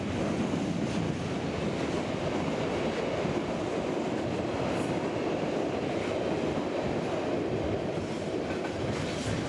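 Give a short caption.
Freight train's container wagons rolling past at speed: a steady loud rumble of wheels on rail.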